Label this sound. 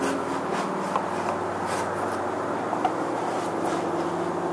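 engine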